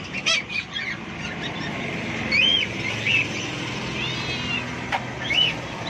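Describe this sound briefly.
Many caged birds chirping and calling: short, quick chirps and whistles one after another, over a steady background noise.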